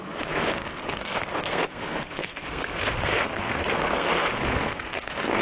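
Crackling and rustling close to the microphone as gloves and gear are handled on skis in snow, with wind rumbling on the microphone from about halfway through.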